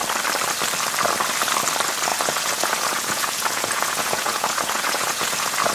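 Chicken wings deep-frying in hot oil in a pan: a steady, dense sizzle and crackle of bubbling oil.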